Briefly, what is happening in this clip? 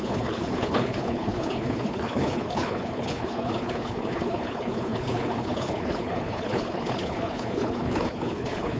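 Cab noise of a Scania K320 articulated bus on the move: a steady engine drone under road noise, with frequent small rattles and knocks from the body and fittings.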